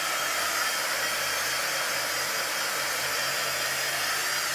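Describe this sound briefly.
Handheld heat gun running steadily, an even rush of blown air, passed over wet acrylic pour paint to burst air bubbles.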